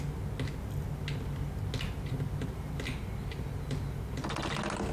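Scattered single clicks of a computer keyboard, then a quick run of rapid clicks about four and a half seconds in, over a low steady hum.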